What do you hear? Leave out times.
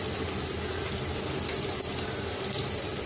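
Potato wedges and green chillies frying in hot oil in a kadai: a steady sizzling hiss with a couple of sharp pops from the oil.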